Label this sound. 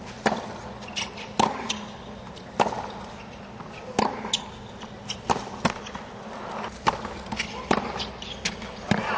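tennis ball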